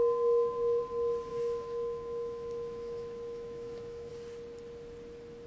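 A singing bowl rings after a single strike. It holds one clear tone with a fainter higher overtone, wavering in loudness about twice a second as it slowly fades away.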